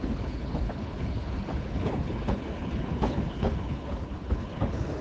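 Narrow-gauge mountain train running along the track, the coach wheels clicking irregularly over rail joints over a steady rumble.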